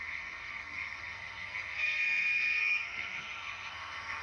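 HO-scale diesel locomotive's DCC sound decoder sounding its horn once for about a second, a little after two seconds in, through the model's small speaker, over a steady hiss.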